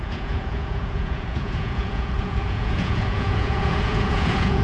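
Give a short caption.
Passenger train hauled by an EP1M electric locomotive.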